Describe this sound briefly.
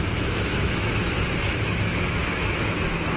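Boeing 737-800's twin CFM56-7B turbofan engines running at taxi power as the jet rolls by, a steady continuous engine noise.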